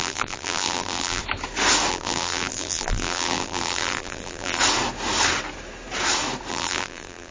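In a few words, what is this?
windshield scraping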